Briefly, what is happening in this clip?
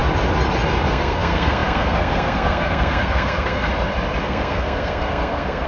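Train rolling past on the track and fading steadily as it moves away.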